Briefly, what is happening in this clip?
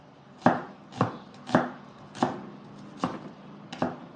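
Knife slicing shallots and garlic on a wooden cutting board.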